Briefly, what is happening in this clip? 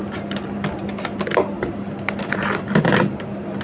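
Multimeter probe tips tapping and scraping on the MOSFET legs of an inverter circuit board in irregular clicks.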